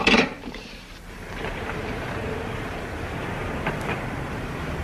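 A telephone receiver clatters down onto its cradle with a few sharp clicks, then a car engine runs steadily.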